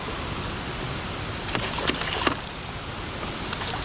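Steady rush of churning water, with a few sharp splashes about two seconds in from a small hooked fish thrashing at the surface beside the kayak.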